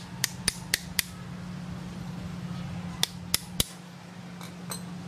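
Sharp plastic clicks from a motorcycle fuel pump assembly as a stiff-fitting new fuel filter is pressed onto it by hand: five quick clicks about four a second, then three more a couple of seconds later.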